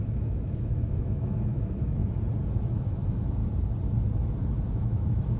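Steady low rumble of tyre and wind noise inside the cabin of a DS3 Crossback E-Tense electric crossover at highway speed, with no engine sound under it.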